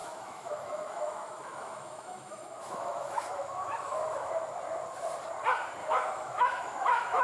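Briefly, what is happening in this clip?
Pack of hunting dogs giving tongue while chasing a wild boar.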